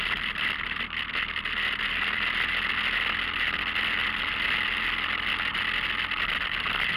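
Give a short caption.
Off-road vehicle engine running steadily as it drives along a dirt trail, picked up by a camera on its hood, with a constant rush of wind and ride noise.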